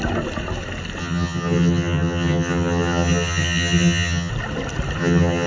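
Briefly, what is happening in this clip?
Scuba breathing heard underwater.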